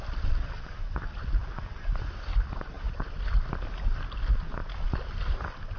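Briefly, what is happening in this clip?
Water sloshing and knocking against a GoPro housing strapped to a swimming dog's harness.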